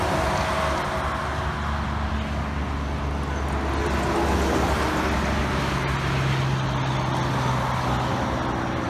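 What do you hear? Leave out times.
Diesel semi-trucks running past on a highway under steady tyre and traffic noise.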